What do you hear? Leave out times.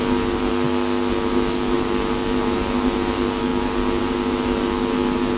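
Steady electrical mains hum with a buzzy stack of many overtones, unchanging throughout.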